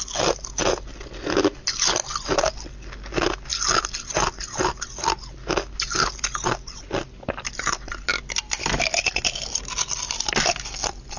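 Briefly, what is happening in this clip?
Thin sheets of ice being bitten and chewed close to the microphone: a rapid, irregular run of crisp, brittle crunches.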